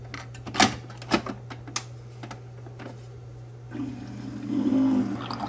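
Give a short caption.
Keurig single-serve coffee maker: sharp plastic clicks as a reusable K-cup filter is seated and the lid snapped shut.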